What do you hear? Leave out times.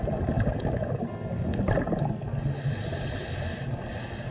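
Underwater noise heard through a camera's waterproof housing.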